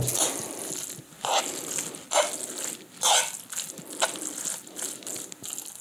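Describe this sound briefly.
A metal teaspoon stirring grated fried beetroot in a nonstick frying pan to mix in lemon juice.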